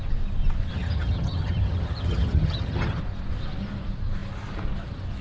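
A large flock of birds gathering to feed, giving many short, scattered calls, over a constant low rumble.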